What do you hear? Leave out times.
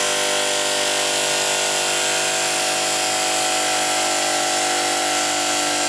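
HLSQ-450 bridge stone cutting machine's circular diamond saw blade cutting through a water-cooled stone slab.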